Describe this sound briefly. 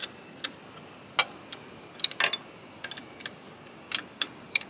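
Hand tools working on a diesel fuel pump's mounting bolts: a socket ratchet clicking and a steel spanner clinking, in irregular sharp clicks with a few quick runs of ratcheting.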